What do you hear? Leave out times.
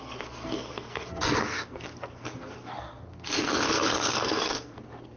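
Ramen noodles being slurped up from chopsticks in a series of loud slurps.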